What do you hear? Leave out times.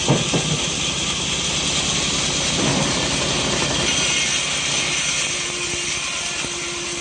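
Homemade bandsaw sawmill running steadily with its engine.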